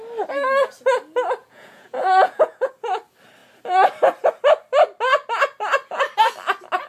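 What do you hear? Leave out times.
A girl laughing hard while being tickled: long runs of quick, high-pitched laughter.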